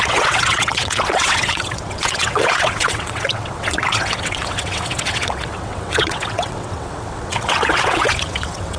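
Water splashing and trickling in short, irregular bursts, like hands working in cold water.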